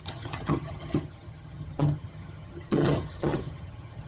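Tissue paper rustling as it is handled in a cardboard shoebox. Then a few sharp, separate clicks and knocks of handling, with one short rustle a little past the midpoint.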